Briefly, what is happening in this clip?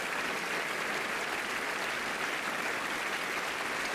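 Seated audience applauding: the clapping breaks out suddenly and keeps up at a steady level.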